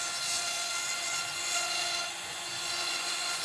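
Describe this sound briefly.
CNC router spindle running with a steady whine while its bit cuts a groove in a wooden panel, the cutting noise swelling and easing slightly as the bit moves.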